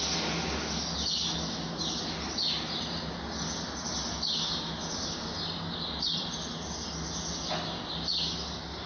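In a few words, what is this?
bird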